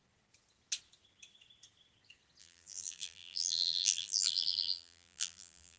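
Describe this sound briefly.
Sharp metallic clicks as the 1889 Bodeo revolver's cylinder is turned by hand through the open loading gate.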